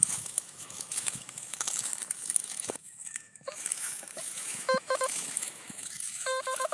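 Metal detector giving short runs of choppy, pulsing beeps, about four and a half seconds in and again near the end, over the crunch and rustle of dry stubble underfoot. The detectorist reads the signal as tin.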